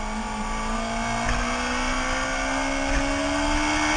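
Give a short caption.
Suzuki sportbike engine heard from onboard, its revs sweeping down and up and down and up again as it runs around the track.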